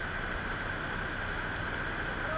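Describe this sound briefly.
Fast-flowing stream rushing over rocks: a steady rush of water.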